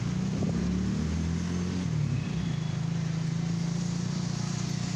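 Street traffic: motorcycle and car engines running steadily, with one engine's note rising and then falling about one and a half seconds in.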